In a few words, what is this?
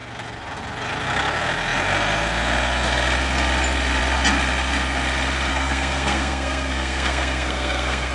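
tractor engine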